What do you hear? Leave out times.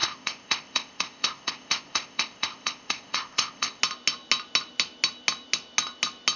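Hand hammer striking a red-hot steel tube held in a V-block on an anvil, forging a taper.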